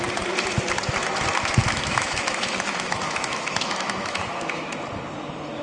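Audience applauding, a dense patter of claps that thins out toward the end, with one dull thump about one and a half seconds in.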